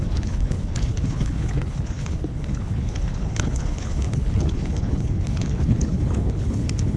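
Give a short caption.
Wind buffeting the microphone in a steady low rumble, with many small crackling splashes of choppy seawater against the kayak.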